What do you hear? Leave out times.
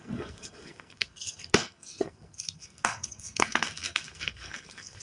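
Hands squeezing and crumbling chunks of dry reformed (paste-formed) gym chalk: an irregular run of crunches and crackles.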